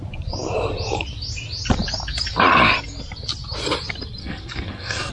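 Small birds chirping over and over, high short chirps several a second, with quiet eating and drinking sounds from people at a table. A short, louder rush of noise comes just before two and a half seconds in.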